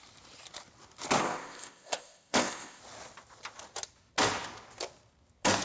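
Hammer stapler driving staples through Tyvek DrainWrap housewrap into wood studs: four loud strikes and one lighter one, irregularly about a second apart, with the wrap rustling between them.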